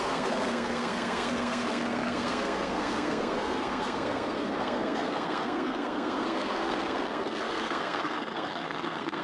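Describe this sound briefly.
F-35A fighter's single turbofan jet engine running loud and continuous as the jet makes a slow, nose-high pass overhead, the sound steady with slow shifts in pitch.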